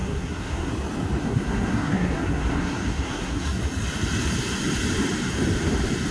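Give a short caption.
Ocean surf breaking and washing up a sandy beach.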